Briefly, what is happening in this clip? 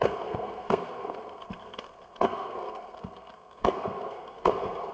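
Falcon Rising consumer firework cake firing shot after shot.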